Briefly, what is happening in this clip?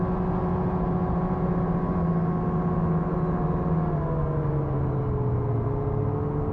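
Ski-Doo snowmobile engine running under throttle, heard from the rider's seat.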